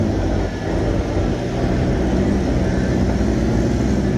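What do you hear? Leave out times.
Polaris side-by-side's engine running under way, its pitch rising and falling as the revs change.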